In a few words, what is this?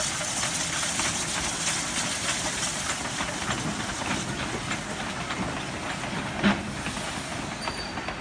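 steam train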